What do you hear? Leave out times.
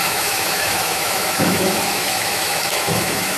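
Tomato-and-vegetable mixture sizzling steadily in a pressure cooker as soaked wheat rava is added by hand.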